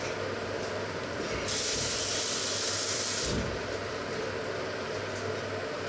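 Kitchen tap running into a glass for about two seconds, a steady hiss, then turned off. A low steady hum sits underneath.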